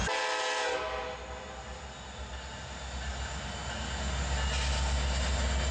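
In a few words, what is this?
train horn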